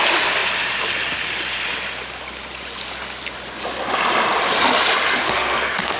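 Sea water sloshing and splashing against a rock at the waterline, heard through a camera that dips in and out of the water. It grows louder about three and a half seconds in, and three sharp clicks come near the end.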